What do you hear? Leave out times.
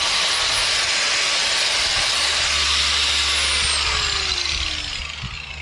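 Angle grinder running at full speed, trimming a rubber wheel-arch flare strip.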